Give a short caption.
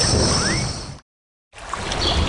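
Outdoor night ambience: a steady high insect drone with two short rising whistles.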